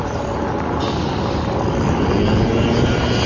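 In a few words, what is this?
engine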